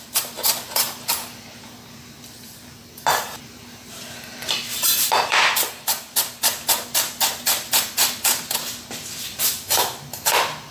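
Kitchen knife chopping carrot finely on a cutting board: runs of quick sharp knocks, about five a second, with a short pause in the middle and a few louder strikes near the end.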